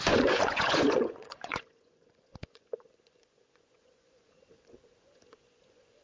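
Loud rushing and splashing of water around a waterproof Sony action camera, which cuts off suddenly about two seconds in as the camera goes under. After that the sound is muffled and quiet underwater, with a faint steady hum and a few light ticks.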